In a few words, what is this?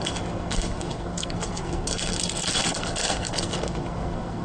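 foil wrapper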